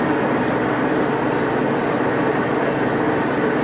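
Manual engine lathe running steadily at a low spindle speed of about 41 RPM, its gear drive humming, while a 12-pitch thread is single-point cut in the nut.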